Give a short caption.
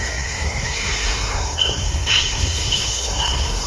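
Outdoor ambience with a thin high-pitched call.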